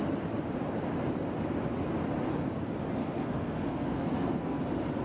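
Airliner cabin noise heard from a passenger seat: a loud, steady rush of engine and airflow noise, heaviest in the low end, with no breaks.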